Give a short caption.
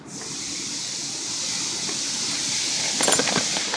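A few sharp clicks and knocks.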